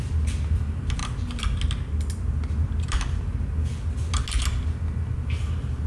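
Computer keyboard keys tapped at an irregular pace, about a dozen separate clicks, over a steady low hum.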